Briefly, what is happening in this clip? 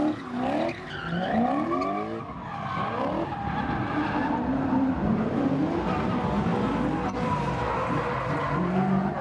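BMW 5 Series (E39) drift cars sliding sideways, engines revving up and down again and again while the rear tyres spin and squeal across the tarmac.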